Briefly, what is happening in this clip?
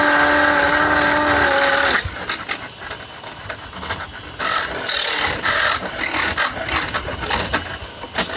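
Cordless drill driving a long half-inch masonry bit into the brick wall.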